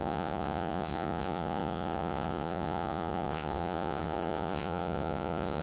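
Steady, loud, rumbling background din of a busy street-food area, with a few faint clicks and taps.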